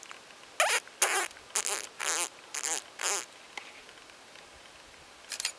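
Six short, high, warbling squeaks in quick succession: a whistled predator call imitating a distressed mouse to lure a red fox in close. A brief faint click follows near the end.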